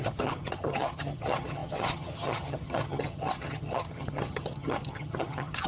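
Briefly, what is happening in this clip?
Close-miked crunching and chewing of crispy gim-bugak, fried laver chips coated in glutinous-rice batter and sesame: a rapid, irregular run of crisp crackles as each bite is broken down.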